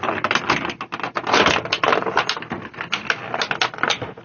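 Clear plastic action-figure packaging tray crackling as the figure is worked out of it: a dense run of sharp, irregular clicks that thins out near the end.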